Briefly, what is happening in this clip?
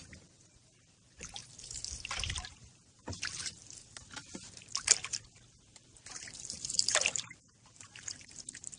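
Canoe paddle strokes in calm water.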